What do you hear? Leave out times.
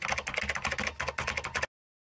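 Computer keyboard typing.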